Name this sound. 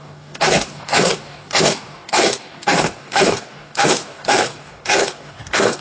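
airsoft rifle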